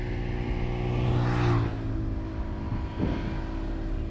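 Car engine hum and tyre and road noise heard from inside the moving car. A louder rushing swell builds and cuts off about two seconds in.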